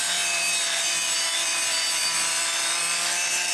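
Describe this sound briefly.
The cooling fan of a small Miller AC buzz-box welder hums steadily.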